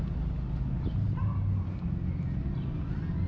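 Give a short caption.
Town street ambience: a steady low engine hum from a vehicle, with short high chirps repeating throughout.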